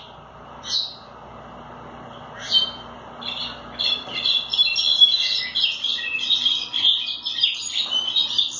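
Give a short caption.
Brown-backed solitaire (Myadestes occidentalis) singing.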